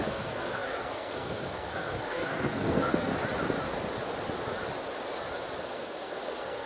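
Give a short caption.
Many short bird calls over a steady outdoor hiss, with scattered soft knocks.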